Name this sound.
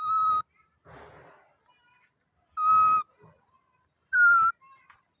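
monkey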